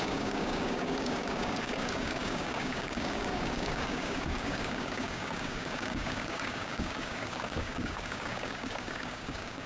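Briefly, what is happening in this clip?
Steady rain falling, with individual drops ticking and pattering on wet surfaces.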